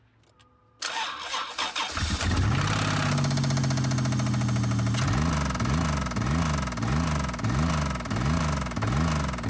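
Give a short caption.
2005 Chrysler Pacifica V6 cold-starting after sitting a week.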